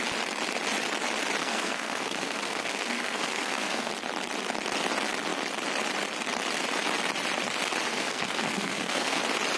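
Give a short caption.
Heavy rain, a steady, even hiss with no breaks.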